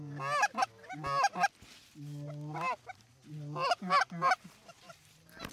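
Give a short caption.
Canada goose honks, repeated in quick runs: each call a low note breaking upward into a higher honk.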